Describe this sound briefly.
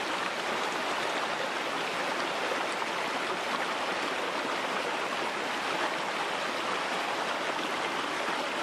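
Shallow rocky stream rushing and splashing over stones, a steady, even water noise.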